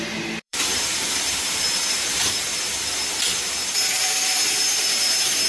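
Power tools at work: a steady whirring noise broken by two sharp knocks about a second apart. About three and a half seconds in it gives way to a louder electric sander with a high steady whine, sanding the plywood wall of an enclosed trailer.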